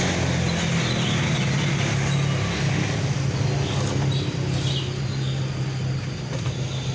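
Steady low hum of an unseen engine running at a constant idle, with a few faint clicks about three and a half and four and a half seconds in as the steel culvert mould is handled.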